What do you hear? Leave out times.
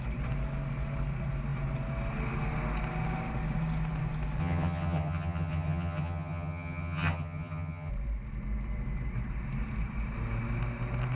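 Motorcycle engine running under way, its pitch rising and falling again and again as it accelerates and eases off through the bends. There are three sharp clicks along the way.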